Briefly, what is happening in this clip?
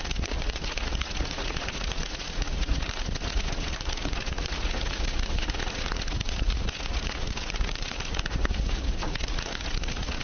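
Rain striking a car's windshield and roof, heard from inside the moving car as a dense, steady patter over the low rumble of tyres on the wet road.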